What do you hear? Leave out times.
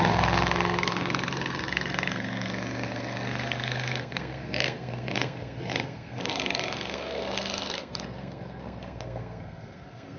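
A monster-truck school bus's engine running loud and revving, with a siren sounding over it.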